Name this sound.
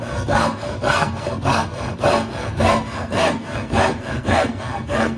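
saw and chisel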